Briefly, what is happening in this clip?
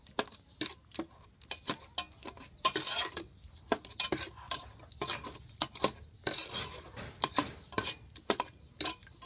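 Kitchen utensils clinking and knocking against bowls and pots in irregular taps.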